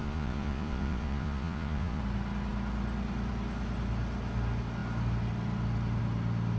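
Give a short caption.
Overhead bridge crane's electric hoist running steadily while lowering a suspended CNC machine: a continuous mechanical hum with several held tones.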